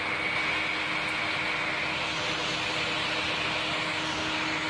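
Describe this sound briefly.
Case IH 7088 Axial-Flow combine running under load while cutting soybeans: a steady engine and threshing-machinery sound with a high whine over it, passing close by.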